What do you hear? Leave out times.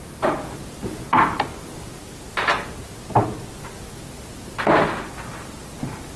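Scattered light knocks and clatter in a quiet room.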